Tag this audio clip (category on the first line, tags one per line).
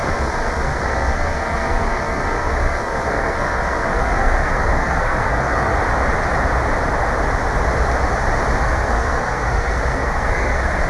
Soundscapes > Nature
meadow
alice-holt-forest
natural-soundscape
nature
field-recording
raspberry-pi
soundscape
phenological-recording